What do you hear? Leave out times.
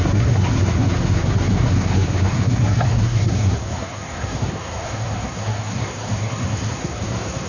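Ford 302 V8 in a 1966 Mustang idling steadily.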